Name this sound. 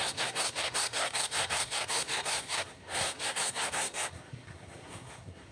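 scrubbing brush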